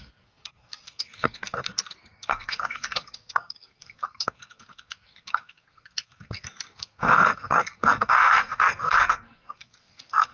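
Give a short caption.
Irregular scratching and crackling noises close to the microphone, coming in short clusters.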